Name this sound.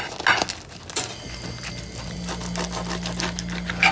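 dishes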